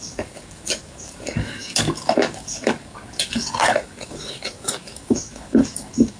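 Close-miked eating sounds: chewing of a mouthful of rice and chicken curry, with fingers mixing rice and curry on the plate, heard as a run of short, irregular clicks and crackles. The strongest come near the end.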